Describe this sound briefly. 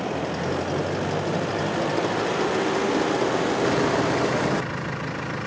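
The 2016 New Holland T4.65's four-cylinder turbocharged diesel runs as the tractor drives past, growing louder as it nears.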